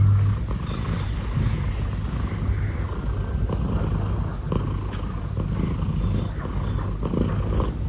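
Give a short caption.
Long-haired tabby cat purring steadily and faintly while being stroked.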